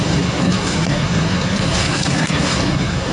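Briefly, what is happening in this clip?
Thick slime being kneaded and squished by hand, giving off faint sticky clicks and small pops every so often.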